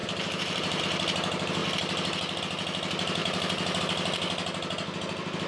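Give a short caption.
A small engine running steadily throughout.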